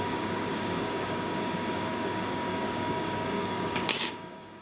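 Steady hiss and hum of kitchen room noise with a faint steady whine. About four seconds in comes one short, sharp noise, after which the background drops abruptly to much quieter.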